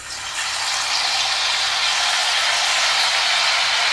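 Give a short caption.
Pumpkin pakora batter frying in hot oil in a kadhai.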